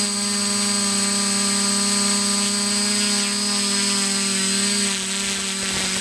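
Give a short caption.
XJ470 multirotor drone's electric motors and propellers whining steadily, heard close up through the onboard camera.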